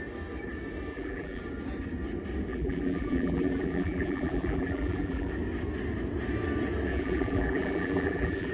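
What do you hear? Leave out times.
Jet aircraft engine noise.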